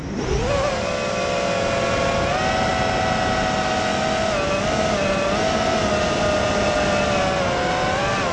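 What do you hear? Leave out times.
FPV racing quadcopter's brushless motors and propellers, heard from the onboard camera, whining in several tones that rise and fall together with the throttle.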